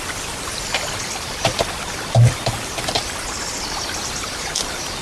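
Small laser-cut MDF pieces being handled and pressed together on a tabletop: a few light clicks and taps, the loudest a dull knock about halfway through, over a faint steady hiss.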